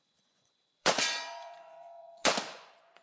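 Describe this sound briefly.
Single-action revolver shots, ten in all.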